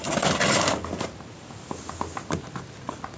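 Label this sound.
handling noise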